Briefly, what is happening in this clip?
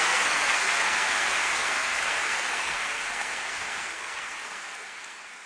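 Audience applause, a dense even clapping that fades out gradually to silence.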